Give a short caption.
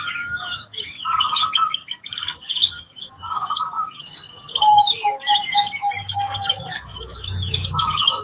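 Domestic canary singing in phrases of rapid high trills and lower, fast repeated rolling notes, broken by short pauses.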